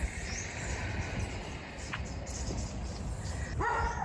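Outdoor ambience: faint distant birds calling, with one short chirp about two seconds in, over a low rumble.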